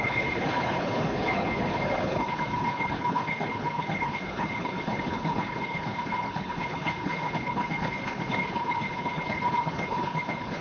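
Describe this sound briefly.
Continuous loud din of a Hindu temple aarti: bells and drums clanging together with devotees clapping. A steady high ringing tone runs through it.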